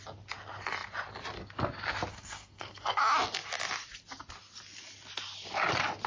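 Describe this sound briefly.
Hardcover picture book being closed and turned over by hand: paper and cardboard cover rustling and sliding.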